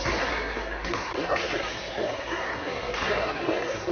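Basketballs bouncing on a hardwood court, with a sharp bounce about a second in, over indistinct voices echoing in a large arena.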